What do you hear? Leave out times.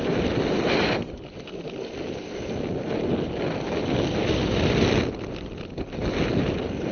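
Skis sliding and scraping over snow during a downhill run, with wind rushing over the microphone.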